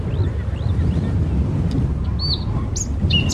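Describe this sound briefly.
Birds chirping in short calls.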